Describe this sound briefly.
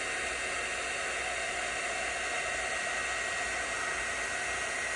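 Hot-air heat gun blowing steadily, with a thin high whine running through it, used to heat a phone's back glass and soften its adhesive.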